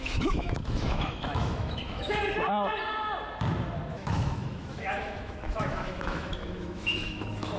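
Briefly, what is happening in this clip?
Indoor volleyball play on a hardwood gym floor: sharp slaps of hands and arms hitting the volleyball and the ball bouncing on the floor, echoing in the large hall, while players call out and talk throughout.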